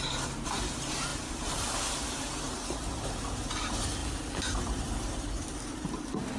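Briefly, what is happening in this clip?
Food sizzling in a hot pan.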